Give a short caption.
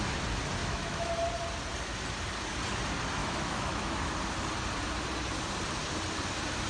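City buses idling and moving at a station bus terminal: a steady low diesel-engine and traffic rumble.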